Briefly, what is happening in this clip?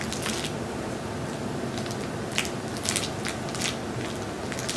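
A baby handling soft toys.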